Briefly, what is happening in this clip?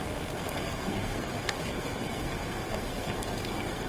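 Underwater ambience on a reef, heard through a camera housing: a steady faint hiss full of scattered tiny crackles and clicks.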